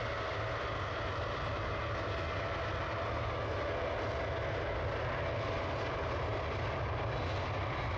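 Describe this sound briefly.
Boeing 777-300ER's GE90-115B turbofan engines running at taxi, loud and steady.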